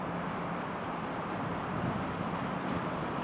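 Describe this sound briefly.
Class 60 diesel-electric freight locomotive running slowly past with its wagons: a steady engine drone under an even hiss of rolling noise.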